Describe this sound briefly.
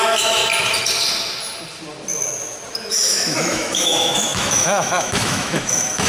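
Basketball dribbling and bouncing on a hardwood gym floor during a game, the impacts echoing in a large hall, with players' voices shouting and calling out over it at intervals.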